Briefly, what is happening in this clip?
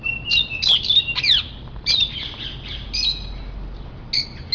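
Caged parrots calling: repeated short, shrill squawks and chirps in bursts.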